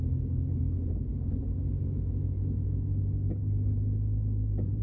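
Steady low rumble of a car's engine and tyres heard from inside the cabin while it is driven along a street.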